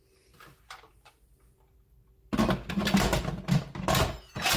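Instant Pot pressure cooker lid being set on the inner pot and turned into place: a few faint clicks, then, about halfway through, a quick run of loud clattering knocks and scrapes of plastic on metal.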